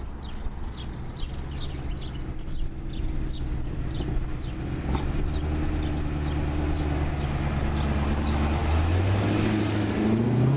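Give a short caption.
Supercar engines revving and accelerating hard.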